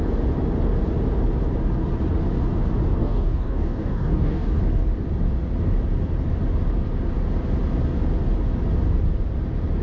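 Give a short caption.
Steady low rumble of engine and tyre noise inside a moving car's cabin, with a faint engine hum over it.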